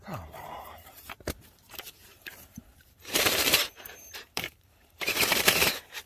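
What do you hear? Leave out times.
Cordless drill boring into a log with a spade bit on an extension.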